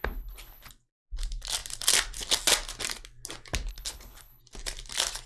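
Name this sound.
foil wrapper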